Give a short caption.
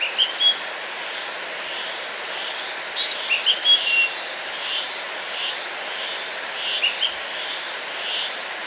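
Birds chirping over a steady rushing background noise.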